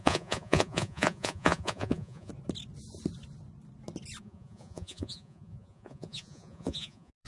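A puppy mouthing the rim of a plastic tub: quick clicks at about five a second for the first two seconds, then scattered clicks and light scrapes.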